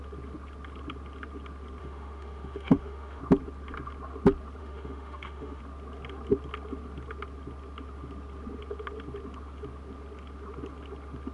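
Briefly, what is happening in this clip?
Underwater sound picked up by a submerged camera.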